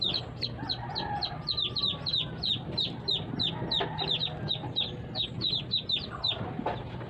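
Chickens calling: a steady stream of short, high, falling peeps, about four a second.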